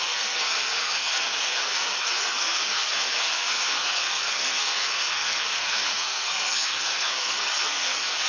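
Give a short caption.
Steady, even hiss from a security camera's microphone, with no distinct sound events.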